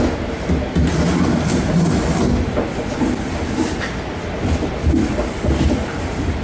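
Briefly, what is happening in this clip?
Cardboard shipping box being opened by hand.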